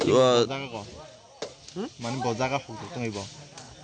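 Speech only: a person talking, loudest briefly near the start, then more talking after a short pause.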